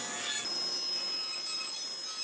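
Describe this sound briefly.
Table saw running and ripping wood, with a steady motor and blade whine under the cutting noise. It comes as a string of short clips that switch abruptly from one cut to the next.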